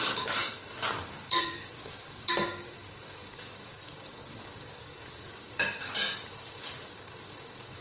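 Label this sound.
cooking pot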